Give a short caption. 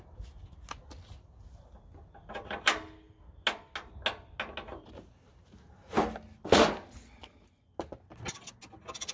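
Blue ratchet tie-down strap being threaded over a tyre and cranked tight: the webbing rubs and is tugged, with a few sharp louder pulls.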